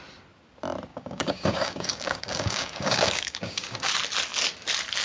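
Crinkling and tearing of a cardboard advent calendar as one of its doors is pushed open, starting about a second in, with a sharp crackle about three seconds in.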